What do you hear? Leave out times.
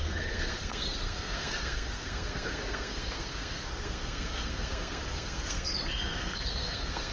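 Small birds chirping and calling on and off over a steady low rumble, with footsteps on a dirt path.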